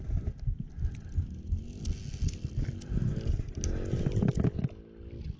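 Wind buffeting the microphone. From about one and a half seconds in, a droning tone rises in pitch and then holds steady.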